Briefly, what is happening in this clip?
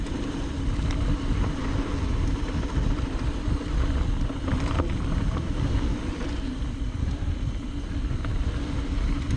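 Wind buffeting a chest-mounted action camera's microphone, with tyres rumbling and the bike rattling over a dirt trail on a fast mountain-bike descent. A steady drone runs underneath.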